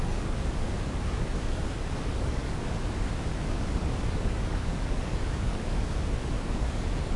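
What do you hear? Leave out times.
Calibrated brown noise test signal: steady random noise whose power falls 6 dB per octave, so it is strongest in the bass and thins out toward the treble.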